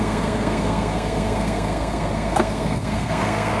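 Electric rewind motor of an RV's powered water-hose reel running steadily as it winds the hose in, a low even motor hum, with one sharp click about two and a half seconds in.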